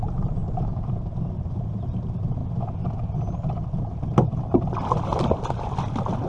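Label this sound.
fish splashing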